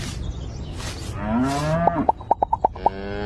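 Several drawn-out animal calls, one after another, with a quick run of about eight sharp clicks about two and a half seconds in.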